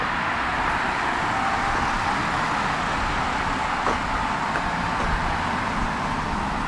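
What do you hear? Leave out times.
Tram running on its track: a steady rumble of wheels and running gear.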